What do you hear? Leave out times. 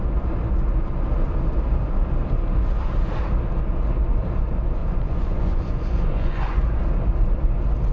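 Steady low rumble of a car driving at road speed, heard from inside the cabin: engine and tyre noise on the road.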